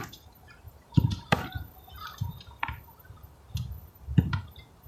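About five sharp thuds at irregular intervals, from a football being struck and caught in a goalkeeper drill.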